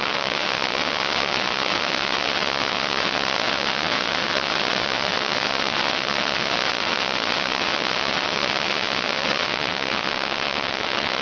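Shallow rocky stream rushing over stones: a steady, even rush of running water.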